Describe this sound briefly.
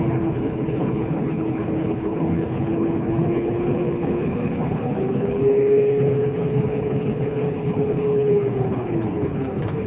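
Tractor engine running as it drives a front-mounted snow plough through snow, with a steady rushing noise underneath. The engine note shifts up and down several times as the tractor slows and picks up again.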